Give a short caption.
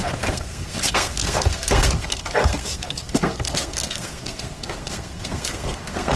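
Rummaging in a clothes closet: clothes rustling and hangers and the closet door clacking, with scattered irregular knocks and thuds.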